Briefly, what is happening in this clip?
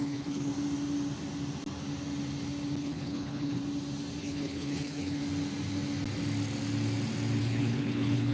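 Propeller-driven light aircraft engine running at high power, a steady drone with one fixed tone and a hiss around it.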